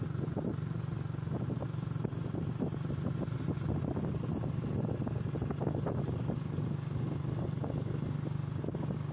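Small motorcycle engine running at a steady speed while riding, with wind buffeting the microphone.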